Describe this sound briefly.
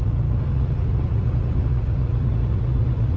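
Steady low drone of engine and road noise inside a truck cab cruising on the highway.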